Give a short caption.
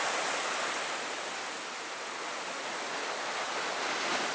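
Sea waves washing onto a shore: a steady rushing hiss that swells and eases several times as waves break.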